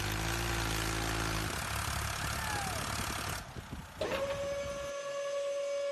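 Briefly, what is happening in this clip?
Model dump truck running.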